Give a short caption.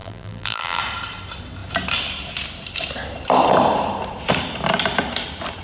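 Hard plastic ceiling-fan covers knocking and clicking together as the upper cone cover is slid down the downrod onto the lower cover: several separate sharp knocks and taps.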